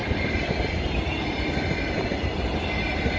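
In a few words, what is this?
passenger train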